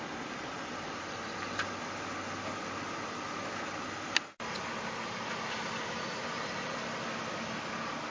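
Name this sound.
siren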